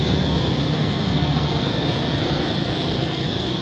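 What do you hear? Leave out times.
Steady outdoor background noise: a low engine-like hum that slowly fades away, with a steady high-pitched whine over it.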